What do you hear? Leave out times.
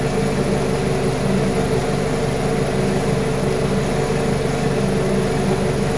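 Petrol car engine idling steadily, an even hum with no change in speed.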